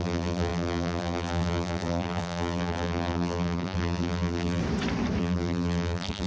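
Steady rushing of river water, with a few faint short splashes.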